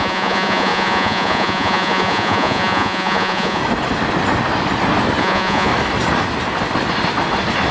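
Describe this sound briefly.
Electric freight locomotive's horn.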